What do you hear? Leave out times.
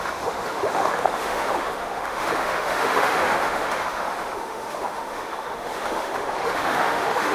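Small sea waves washing up a sandy beach and drawing back.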